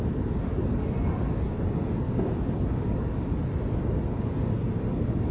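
Steady low rumble of an underground metro station concourse, with a faint steady hum and a couple of faint short beeps.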